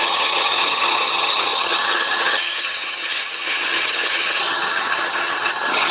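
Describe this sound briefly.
Granberg 12-volt chainsaw sharpener, its small electric motor spinning a grinding stone against the cutters of a chainsaw chain.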